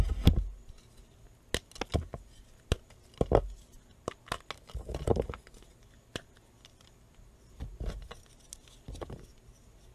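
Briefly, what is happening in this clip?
Reformed plain gym chalk being crushed and crumbled by hand: a run of crisp crunches and soft powdery crumbling.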